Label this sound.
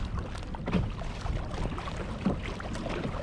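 water splashing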